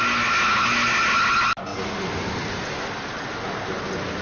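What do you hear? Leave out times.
Heavily distorted, clipping mock emergency alert system (EAS) alarm: two steady high shrill tones blare.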